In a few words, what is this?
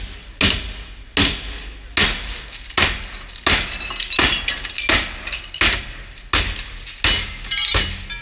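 glass breaking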